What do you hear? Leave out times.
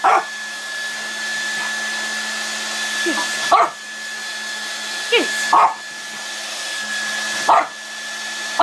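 Handheld hair dryer blowing steadily with a fixed high whine.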